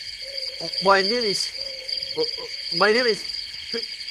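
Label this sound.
crickets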